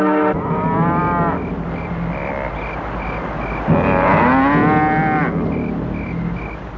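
Cattle lowing: long, drawn-out moos, one tailing off about half a second in and another rising and falling from about three and a half seconds in. Crickets chirp steadily beneath.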